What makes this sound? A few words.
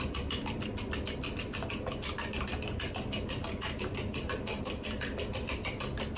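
fork and bowl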